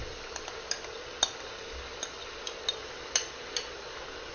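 Mutton frying in masala in a steel pot, a faint sizzle with scattered crackles and ticks at irregular intervals.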